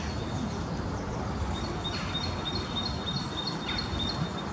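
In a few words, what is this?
bird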